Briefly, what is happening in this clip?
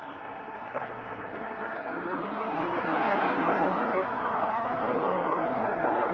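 Road traffic: a motor vehicle driving along an asphalt street.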